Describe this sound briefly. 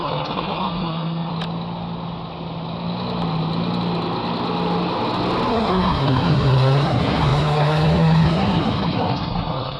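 Scania R420 truck's 12-litre straight-six diesel pulling away hard, its engine note rising through the gears.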